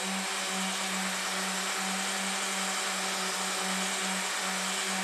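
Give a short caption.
Electric random orbital sander giving a freshly filled knot a light sanding. A click.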